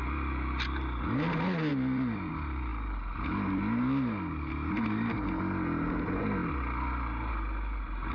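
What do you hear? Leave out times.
Dirt bike engine heard from the rider's seat, revving up and falling back over and over as the throttle opens and closes along the trail. A few short hissing bursts come and go over the engine.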